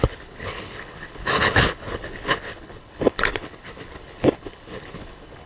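Handling and rustling of clothing and gear right against a chest-worn camera, with a brief scuffle near one and a half seconds in and two sharp knocks, the louder one about three seconds in.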